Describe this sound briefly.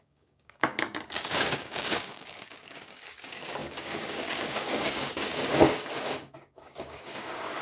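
Crinkling and rustling of a cereal box's plastic bag liner being handled, in long stretches with short pauses between them.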